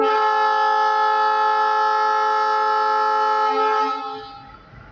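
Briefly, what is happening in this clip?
Train locomotive horn: a short toot.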